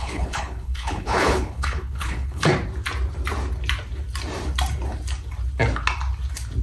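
Pig snuffling and chewing treats with her snout to the floor: a quick run of short sniffs and crunches.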